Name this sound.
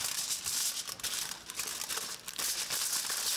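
crinkling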